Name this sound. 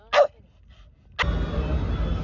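dog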